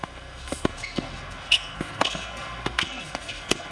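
Tennis balls being struck by rackets and bouncing on a hard court: a quick, irregular string of sharp pops and thuds, about ten in all.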